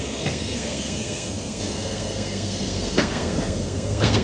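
NefAZ-5299 city bus riding, heard from inside the cabin: steady engine and road rumble with a loud hiss that cuts off near the end, and a few short rattling knocks.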